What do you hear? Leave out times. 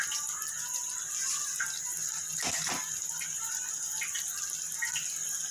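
Stew simmering in a wok: a steady watery bubbling and sizzling with many small pops.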